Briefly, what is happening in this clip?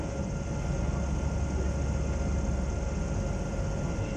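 Steady drone of a Zeppelin NT airship's engines and propellers in flight, heard from inside the cabin: a deep rumble with a couple of steady humming tones above it.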